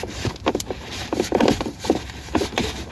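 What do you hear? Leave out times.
Irregular clicks, scrapes and rubbing of a screwdriver working the single mounting screw on the hazard relay's metal bracket, with hands handling the relay and surrounding plastic trim.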